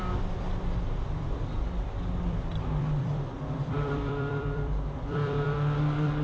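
Inside the cabin of a Spec Miata race car: its four-cylinder engine running hard under load, with road and wind noise. The engine eases off briefly about three and a half seconds in and comes back on power about a second and a half later.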